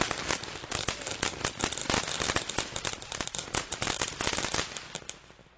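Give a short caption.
Ground fountain firework from a Lesli assortment burning, spraying sparks with a dense, rapid crackle over a hiss.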